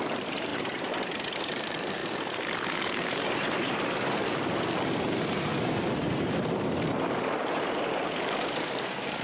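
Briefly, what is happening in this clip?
Many motorcycle engines running together: a loud, steady, dense engine noise.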